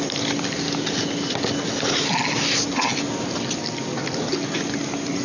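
A baby macaque close to the microphone: a sharp click about a second in, then two brief soft calls around two and two and a half seconds in, over a faint steady hum.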